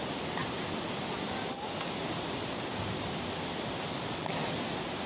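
Badminton rally on an indoor court over a steady rushing background noise: a few sharp clicks of racket striking shuttlecock, and a short high squeak of a shoe on the court floor about one and a half seconds in.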